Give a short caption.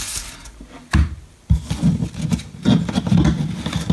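Baseball trading cards handled by hand.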